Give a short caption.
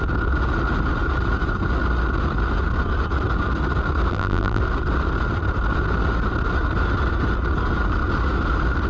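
Steady travelling noise from a vehicle cruising at road speed: heavy wind rumble on the microphone over a constant engine and road drone, with a thin steady whine. Nothing changes.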